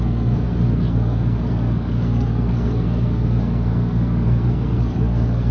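A steady low hum from a running motor, with a few faint clicks over it.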